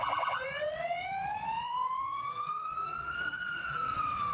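Police car siren: a fast pulsing yelp that switches, about half a second in, to a slow wail rising in pitch for about three seconds and then starting to fall.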